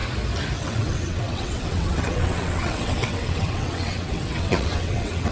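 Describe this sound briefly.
1/10-scale electric 2WD off-road RC buggies running on an indoor clay track, a steady hiss of motors and tyres over the hall's din.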